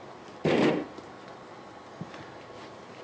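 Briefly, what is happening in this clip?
Hand hammer striking red-hot steel from an old wrench on an anvil.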